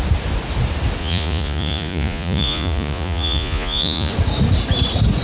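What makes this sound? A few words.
bird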